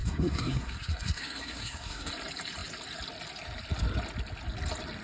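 Used engine oil draining from a 2015 Dodge Charger's oil pan in a steady stream, a faint trickle splashing into the drain pan.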